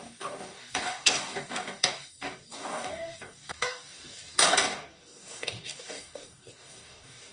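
Metal spoon clinking and scraping against a steel pan of chicken masala as it is stirred, then one loud metal clank about four and a half seconds in as a steel lid is set on the pan; quieter after.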